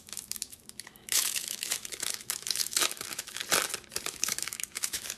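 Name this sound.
card pack wrapper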